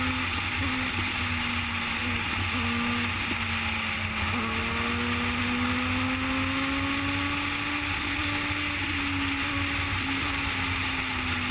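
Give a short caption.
2011 Suzuki GSX-R's inline-four engine running at highway cruise, heard from the rider's seat.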